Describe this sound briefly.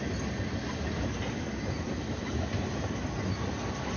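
Freight train cars rolling past at trackside: steel wheels clicking over the rail joints with a steady, loud rumble.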